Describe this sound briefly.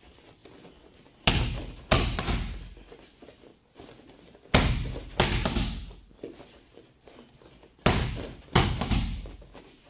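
Boxing gloves smacking into focus mitts during jab-jab-cross combinations.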